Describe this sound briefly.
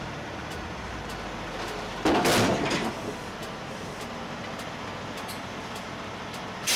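Semi tractor's diesel engine running low and steady as it backs under a trailer, with two loud hisses of air from its air system.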